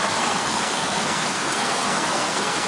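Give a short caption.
Creek water pouring over a fallen log in a small cascade, a steady rushing and splashing.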